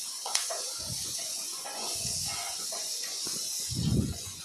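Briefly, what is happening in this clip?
Chopped onions, ginger and garlic sizzling in oil in a nonstick kadai with a steady hiss, stirred with a wooden spatula that scrapes and knocks softly against the pan several times.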